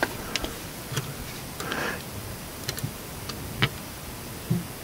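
A few faint, irregular clicks and taps of metal tweezers and a small screwdriver against the plastic truck and bolster of a model freight car as a truck screw is set in place. The clearest tick comes nearly four seconds in.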